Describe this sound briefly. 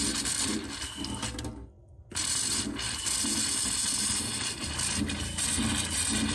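Water and air spluttering and hissing out of a camper van's hot tap as air is purged from a newly fitted calorifier hot-water system, with the 12 V pressure pump humming underneath.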